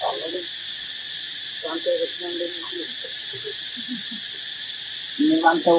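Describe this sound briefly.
Steady high drone of insects, with short low voices or calls coming and going over it.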